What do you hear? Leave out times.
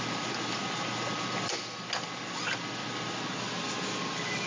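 Metal crimp dies knocking and clacking as they are handled and set down.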